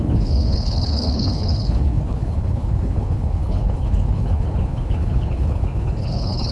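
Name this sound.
bird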